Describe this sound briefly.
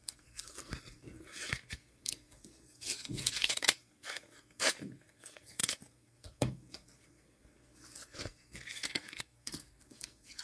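Trading cards being slid into plastic sleeves and handled: faint, scattered rustling and scraping with occasional sharp ticks.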